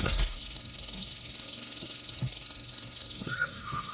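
Steady high-pitched hiss of an old analogue TV recording. A dull thump comes about a quarter second in, with a few faint knocks after it. Near the end a faint whistling tone sets in and drops slightly in pitch.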